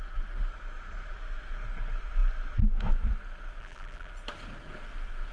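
Small cascade pouring into a rock pool, a steady rush of water. A heavy thump about halfway through, then a splash as a canyoneer jumps feet-first into the pool.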